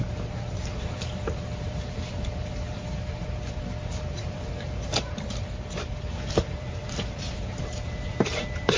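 Knife work on a black porgy on a plastic cutting board: scattered clicks and knocks as the fillet is cut away, with a quick cluster of sharper knocks near the end, over a steady low hum.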